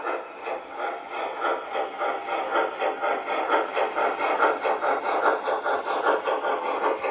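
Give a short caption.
Sound-equipped O-gauge model steam locomotives running.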